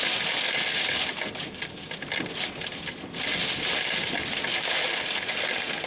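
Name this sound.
rain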